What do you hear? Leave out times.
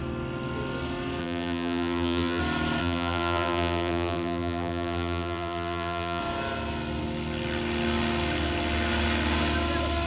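Goblin 700 radio-controlled helicopter flying, its rotor and motor making a steady pitched whine.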